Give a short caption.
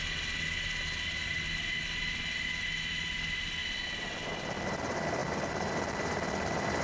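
Sikorsky MH-60T Jayhawk helicopter in flight, heard from its open cabin door: steady high turbine and gearbox whine over rotor hum.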